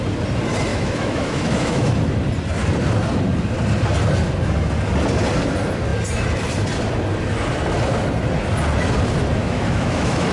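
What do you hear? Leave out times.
Intermodal freight train of double-stack container cars and trailer flatcars passing close by: a steady rumble of steel wheels on rail with clicks recurring as the cars roll past.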